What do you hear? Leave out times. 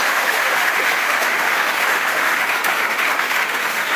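Audience applauding.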